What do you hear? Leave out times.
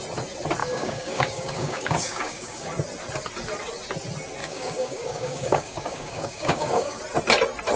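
Power drain snake running, spinning its cable inside a clogged kitchen-sink drain pipe with a steady motor whine.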